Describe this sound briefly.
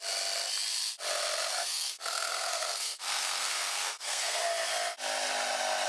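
Jigsaw cutting through wooden pallet slats, shaping their ends into picket points.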